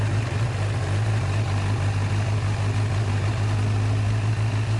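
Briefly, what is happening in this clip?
Engine of a small vehicle running steadily with a low drone while driving along a dirt track.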